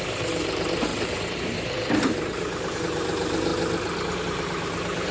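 John Deere 5310 tractor's diesel engine running steadily, driving the Bull backhoe's hydraulics as the boom is raised. There is a brief louder sound about two seconds in.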